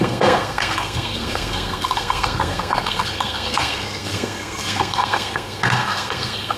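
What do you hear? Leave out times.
Small Torx screws being undone from a plastic car door lock module: short runs of quick clicks from the driver, with sharper knocks as the lock housing is handled and set down, and screws dropping onto a cloth.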